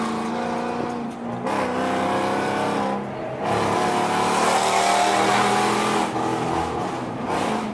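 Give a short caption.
Car engines running and revving on a highway, heard from inside a car's cabin; the engine pitch rises and falls as they accelerate and ease off.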